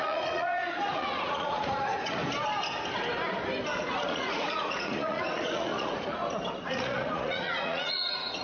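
A basketball bouncing on a hardwood gym floor during live play, with crowd and player voices echoing in a large gym. Near the end comes a short high whistle blast: a referee stopping play, here for a foul.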